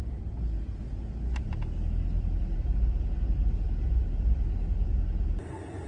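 Low, steady rumble of a car on the move, heard from inside the cabin, with a few quick clicks about one and a half seconds in. Near the end it cuts off suddenly to a quieter background.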